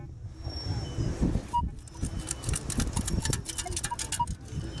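Minelab Equinox 900 metal detector giving a few short, high target beeps over a steady low rumble, with a burst of rapid clicking and rattling in the middle.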